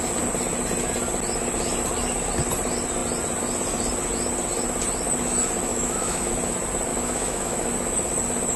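A steady high-pitched trill over a faint low hum, with a few soft clicks.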